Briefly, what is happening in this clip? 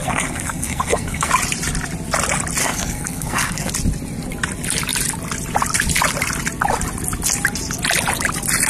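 Bare feet wading through shallow, muddy water: irregular sloshing splashes and squelches, one after another.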